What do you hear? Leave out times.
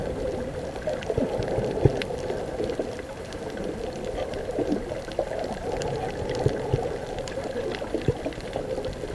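Underwater water noise heard by a submerged camera.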